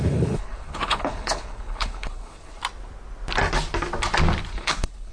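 A door's knob and deadbolt clicking and rattling as the door is unlocked and opened. Scattered small knocks and handling clicks follow, with one louder thump about four seconds in.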